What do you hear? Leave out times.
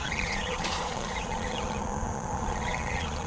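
Steady insect buzzing with short bird chirps now and then.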